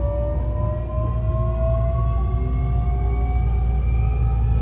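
Hankyu 1300 series electric train's Toyo IGBT inverter and traction motors whining as the train accelerates, several tones rising together slowly in pitch over a steady low running rumble.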